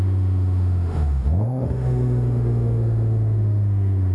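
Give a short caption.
BMW 135i's turbocharged straight-six heard at the tailpipes through a catless Berk full sport exhaust, running loud under way.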